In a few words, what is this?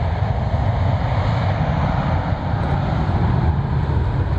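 jet engine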